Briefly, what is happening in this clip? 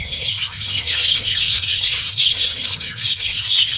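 Budgerigars chirping and chattering continuously in dense, rapid, overlapping warbles, over a steady low hum.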